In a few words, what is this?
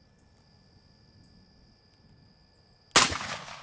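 shotgun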